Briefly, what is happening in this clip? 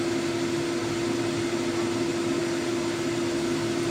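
Steady mechanical hum of a running fan or appliance motor, with one strong low tone that holds unchanged throughout.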